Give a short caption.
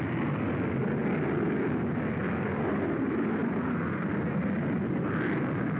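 Steady roar of jet engines as military jets fly low past, the first being the Avro Vulcan test bed with an Olympus engine and reheat mounted beneath its fuselage.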